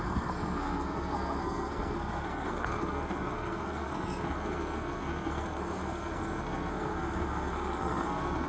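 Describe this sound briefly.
Cummins six-cylinder turbo diesel of a 1996 Freightliner FL70 box truck running at idle.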